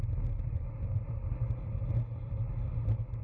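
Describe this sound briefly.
Wind rushing over the microphone of a camera mounted on a road bike at speed: a loud, steady low rumble, with scattered clicks and rattles.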